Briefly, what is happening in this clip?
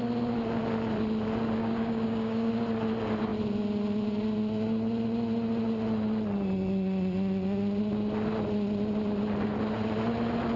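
Quadcopter's brushless motors and propellers humming steadily in flight.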